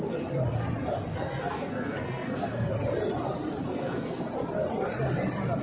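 A crowd of pilgrims talking at once: a steady hubbub of many overlapping voices, with no single speaker standing out.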